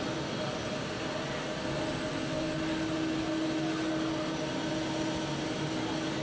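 Distant jet airliner engines running at taxi power: a steady hum carrying a held tone that swells a little about two and a half seconds in.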